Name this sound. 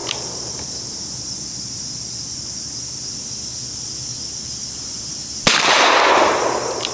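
revolver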